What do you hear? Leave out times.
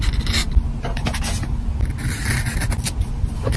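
Craft knife tip scraping along a paper sticker sheet as stickers are lifted off and peeled, in a run of short scratchy strokes and light taps, with paper rustling and a steady low rumble underneath.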